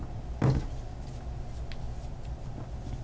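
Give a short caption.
Sharp clicks and knocks of small objects being handled and set down on a desk.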